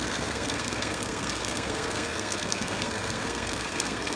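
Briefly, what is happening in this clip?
Steady rain falling into shallow standing floodwater and onto wet ground: an even hiss made of countless small drop impacts.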